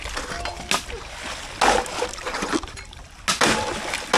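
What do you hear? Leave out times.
Machete chopping into a bamboo pole lying in shallow water.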